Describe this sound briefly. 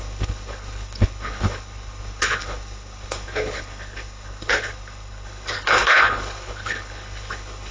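Pliers twisting steel binding wire against a thin brass sheet: scattered small metallic clicks and clinks.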